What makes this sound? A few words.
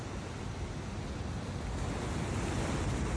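ocean surf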